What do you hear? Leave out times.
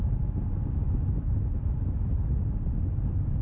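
BMW boxer-twin motorcycle engine running on the road, under heavy wind rumble on the microphone.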